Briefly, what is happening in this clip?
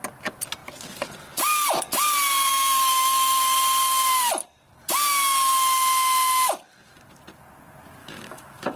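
Ratchet clicking in short spurts on the 14 mm alternator mounting bolt.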